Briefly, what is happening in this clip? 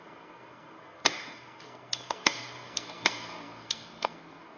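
Sharp clicks and knocks of hands handling a power-supply circuit board and tools close to the microphone, coming irregularly in small clusters of two or three, over a faint steady hum.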